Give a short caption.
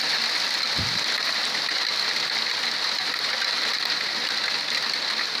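Graupel, small ice pellets, falling steadily in a dense, even patter of fine ticks on the ground and surrounding surfaces.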